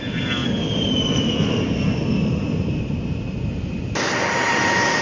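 Fairchild Republic A-10 Thunderbolt II's twin General Electric TF34 turbofan engines on the takeoff run: a high whine falling in pitch over a rumble as the jet passes and lifts off. About four seconds in, the sound cuts off abruptly and a steadier jet whine with two held tones takes over.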